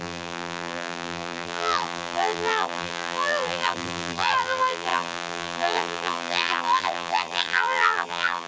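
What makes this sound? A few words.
weir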